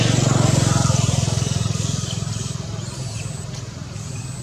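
A motor vehicle engine passing, a low hum that is loudest about a second in and then fades away. A single high whistle slides down in pitch at the very start.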